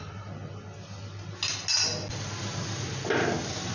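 Spoon clinking and knocking against a non-stick frying pan as chunks of marinated chicken are stirred in hot oil: two sharp clinks a little past halfway and a duller knock near the end.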